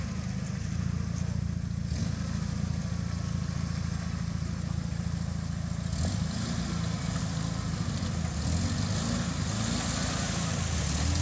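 Toyota pickup's engine working under load as the truck crawls through a deep mud rut, with the revs rising and falling in the second half. A higher hiss joins about six seconds in.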